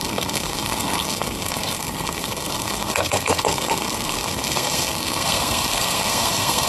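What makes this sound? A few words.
frying pan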